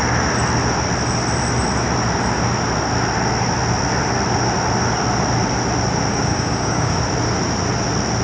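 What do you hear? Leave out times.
Steady chirring of crickets or other insects over the low, steady drone of a diesel locomotive's engine as it moves slowly through the yard.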